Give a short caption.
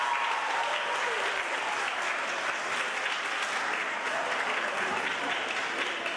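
A large audience applauding steadily, with a few voices in the crowd.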